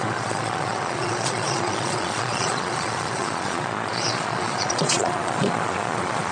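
Fishing reel cranked steadily on a lure retrieve: a soft continuous whir with a faint hum, and a few small clicks between four and a half and five seconds in.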